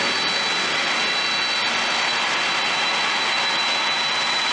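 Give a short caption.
Jet engines of a Boeing 767-300ER (General Electric CF6 turbofans) running with a steady rush and a constant high whine.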